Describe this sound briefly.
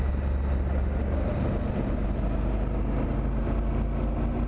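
Motorcycle engine running as it rides through the bends, its pitch shifting up and down, under a heavy rumble of wind on the microphone.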